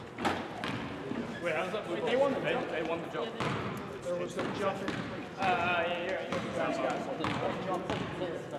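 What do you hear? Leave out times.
Gym ambience: many people talking at once, with basketballs bouncing irregularly on a hardwood court.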